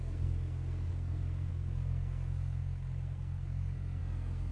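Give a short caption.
Tractor engine running steadily as it ploughs a field, heard as a low, even drone.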